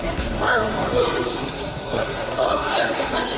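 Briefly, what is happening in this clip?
Voices of spectators and coaches calling out across a large sports hall, with a few short sharp knocks.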